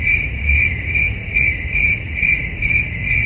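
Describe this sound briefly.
Night insects.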